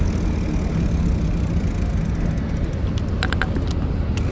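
Steady low rumble of road traffic and wind noise heard while cycling along a roadside path. About three seconds in there is a short run of light clicks and a brief high-pitched squeak.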